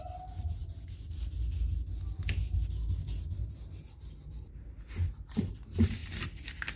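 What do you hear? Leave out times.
Hand rubbing finish onto a wooden knife handle against the workbench: a run of irregular short rubbing strokes, with a few light knocks as the knife shifts on the bench.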